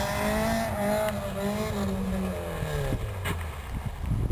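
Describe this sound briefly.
Rally car engines revving hard and dropping back again and again as the cars are thrown through turns on a wet gravel course, with a hiss of flung gravel and water.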